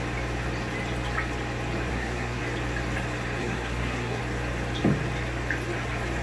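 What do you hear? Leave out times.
Aquarium wave-maker pump and air bubbler running in the turtle tank: a steady low hum with an even pulse under a constant bubbling of water. A few light knocks come through.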